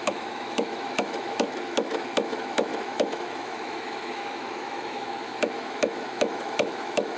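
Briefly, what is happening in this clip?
Hammer striking a cable clip's nail into a wooden utility pole.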